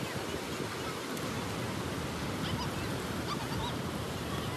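Ocean surf rushing steadily on the beach, with a few faint short high calls about halfway through.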